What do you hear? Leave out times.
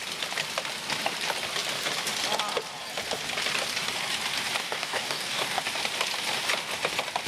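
Torrential rain pouring down in a dense, steady hiss, with many sharp spatters of drops striking close surfaces.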